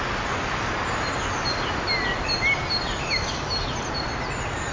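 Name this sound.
birdsong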